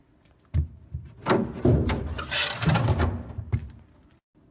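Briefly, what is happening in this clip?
Clatter and scraping of metal and debris inside a gutted aircraft fuselage.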